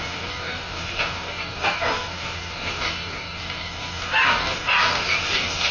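Dogs barking over a steady hiss, with two louder barks about four and four and a half seconds in.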